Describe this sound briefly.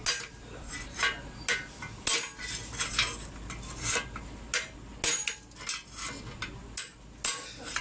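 A steel rod knocking and clinking against a bicycle's headset cup inside the head tube, as the cup is being driven out of the frame.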